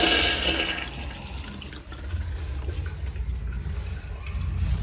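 Urinal flushometer flushing: a rush of water that is loudest in the first second, then dies away.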